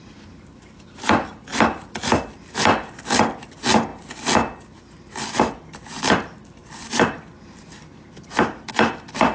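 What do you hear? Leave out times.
Chinese cleaver chopping an onion on a wooden cutting board.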